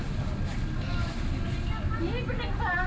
Tamsui District, New Taipei City - Tamsui Line (Taipei Metro)
from Zhuwei Station to Tamsui Station, Binaural recordings, Zoom H6+ Soundman OKM II